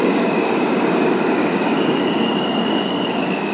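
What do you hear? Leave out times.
New York City Subway R train pulling into an underground station.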